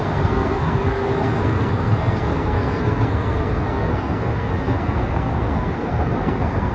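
Electric train running away into the distance: a steady rumble with a faint steady tone that fades out about two and a half seconds in.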